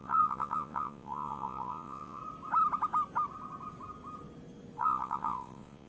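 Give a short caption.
Zebra dove (perkutut) cooing.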